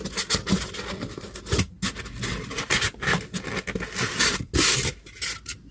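Cardboard box being handled and opened by hand: a string of short scraping and rubbing noises from the cardboard, loudest a little under five seconds in.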